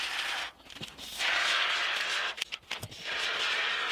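Aerosol can of expanding spray foam hissing as foam is sprayed into the gap between window frame and wall, in three bursts with short breaks.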